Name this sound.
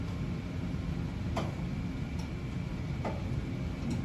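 hand tools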